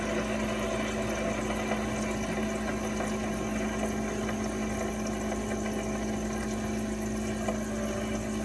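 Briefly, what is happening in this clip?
Keurig single-serve coffee maker's water pump humming steadily with a watery hiss as it pushes water through to brew a cup.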